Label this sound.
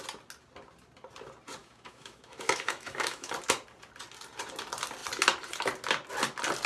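packaging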